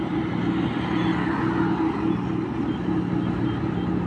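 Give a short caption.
A road vehicle's engine running steadily at cruising speed under road and wind noise.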